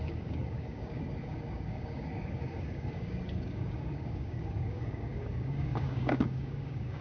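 Water splashing and dripping as handfuls of cut raw potato fries are lifted out of a tub of soaking water into a plastic colander, over a steady low street-traffic rumble. A short sharp sound stands out about six seconds in.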